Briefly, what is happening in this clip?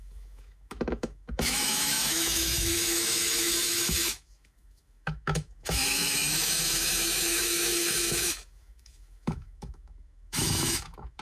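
Pen-style electric screwdriver backing out the screws of a Bluetooth speaker's housing.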